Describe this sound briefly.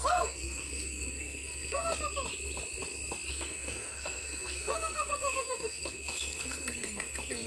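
Chickens calling: high, short peeps from chicks and lower calls from hens.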